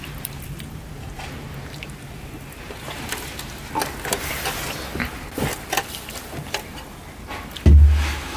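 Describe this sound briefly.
Hands smearing a wet spice marinade over a split fish on a steel tray: soft wet squelches and small clicks.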